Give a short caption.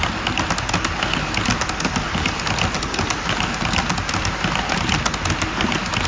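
HO scale model train rolling past on KATO Unitrack.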